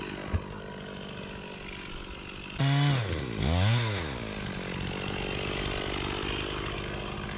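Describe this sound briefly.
Stihl MS 460 two-stroke chainsaw cutting through the base of a tree trunk during felling, at full throttle with its pitch wavering under load.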